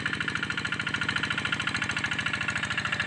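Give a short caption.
Diesel engine of a two-wheel walk-behind hand tractor running steadily under load while it pulls a harrow through a flooded rice paddy.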